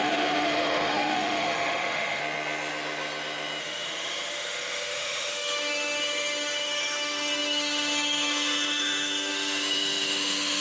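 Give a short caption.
Broom-handle rounding machine running, its feed rollers driving a wooden pole through spinning cutters that shave it round. It makes a steady whine with many tones.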